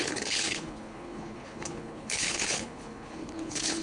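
Tarot cards being shuffled by hand: three short bursts of shuffling, about a second and a half apart.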